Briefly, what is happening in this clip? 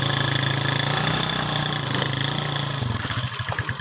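Motorcycle engine with sidecar running steadily on the move.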